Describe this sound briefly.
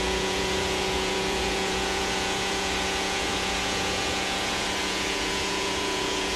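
Kärcher pressure washer running steadily, its motor and pump humming under the hiss of the foam spray lance as it sprays.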